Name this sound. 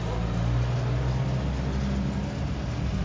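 jeep engine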